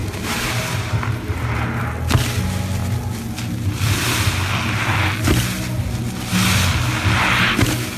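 A soaked sponge squeezed and kneaded in thick Pine-Sol foam: wet squelching and fizzing of bubbles that swells with each squeeze, with three sharp wet clicks along the way.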